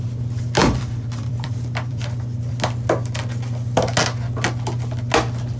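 A yellow latex modelling balloon being knotted and handled: a few short, sharp rubber squeaks and snaps, the loudest about half a second in and near the end, over a steady low hum.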